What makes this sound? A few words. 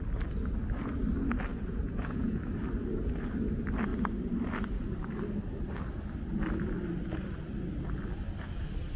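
footsteps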